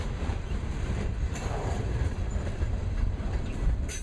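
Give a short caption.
Freight cars of a manifest train (coal hoppers, tank cars and boxcars) rolling past: a steady rumble of steel wheels on rail with clickety-clack over the rail joints.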